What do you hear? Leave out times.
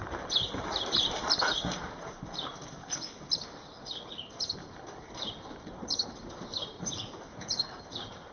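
A horse cantering on soft indoor-arena footing: rhythmic hoofbeats.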